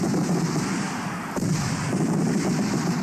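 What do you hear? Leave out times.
Fireworks going off in a fast, continuous barrage of pops and crackles, with a few sharper reports among them.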